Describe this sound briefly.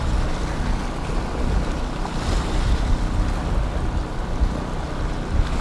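Small waves washing and splashing against the stone blocks of a jetty, with wind rumbling on the microphone.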